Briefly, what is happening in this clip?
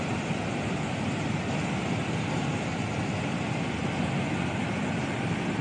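Swollen floodwater and a waterfall in spate rushing.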